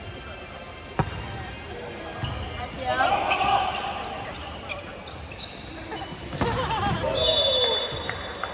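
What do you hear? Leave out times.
Indoor volleyball rally.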